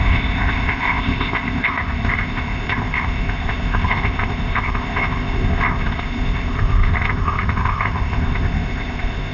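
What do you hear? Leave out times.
Wind rushing over a hang glider's wing-mounted camera in flight, a steady low rumbling buffet on the microphone with occasional gusty flutters.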